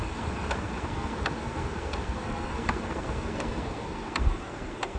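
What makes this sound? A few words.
clock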